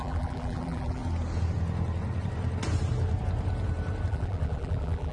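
Motorcycle engine running with a steady low drone, a little louder in the middle, and a single sharp click a little under three seconds in.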